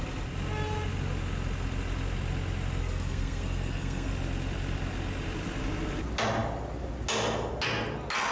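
A machine engine running steadily, then three loud, harsh metallic bursts close together near the end, each nearly a second long, from steel parts of the Ferris wheel being worked into place.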